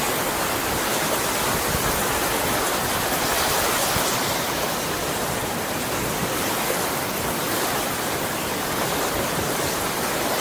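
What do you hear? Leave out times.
Small ocean waves washing onto the beach.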